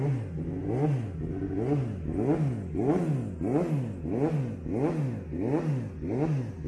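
Kawasaki Ninja ZX-10RR superbike's inline-four engine being blipped up and down over and over, its revs rising and falling in quick, even swoops nearly twice a second.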